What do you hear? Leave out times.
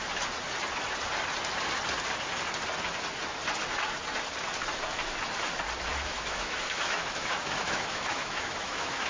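Steady rain: an even hiss dense with the ticks of individual drops striking.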